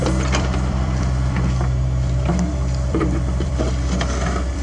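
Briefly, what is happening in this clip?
CAT 305.5E2 mini excavator at work in loose soil.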